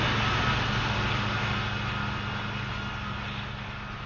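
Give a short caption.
Plasser & Theurer 09-3X track tamping machine travelling past under its own diesel power.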